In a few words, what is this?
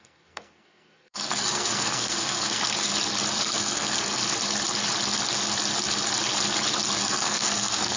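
simmering food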